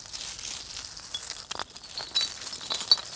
Playing around with a rusty chain and small stones, Romney Marsh, UK - Playing around with a rusty chain and small stones
The fishing industry has left its mark on Dungeness beach – derelict boats, disused rails and winches, metal debris, abandoned tangled nets are everywhere. Five links remain of this old rusty chain attached to something immovable underground, but it's sound rings and clinks when played with hands and stones.
26 July 2021, 09:13